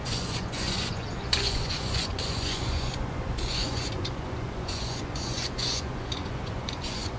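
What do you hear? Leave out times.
Aerosol rattle can of wrinkle paint spraying in long hissing passes, broken by many brief pauses between strokes, as a heavy coat is laid on.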